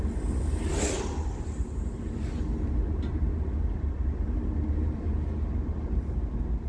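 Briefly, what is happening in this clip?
Car driving along a road: a steady low rumble of engine and tyres, with a few short clicks or knocks.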